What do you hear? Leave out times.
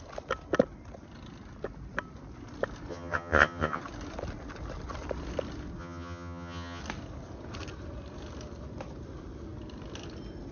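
Bicycle riding along a dirt forest path: the tyres give a steady low rumble over the ground.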